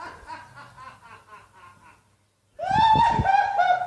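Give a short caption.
Quick, stifled snickering.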